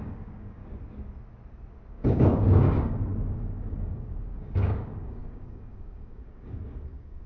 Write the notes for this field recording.
This viaduct is one of the more important road equipment in all Belgium. It's an enormous metallic viaduct on an highway crossing the Mass / Meuse river. This recording is made just below the expansion joint. Trucks make enormous impact, absorbed by special rubber piles. Feeling of this place is extremely violent.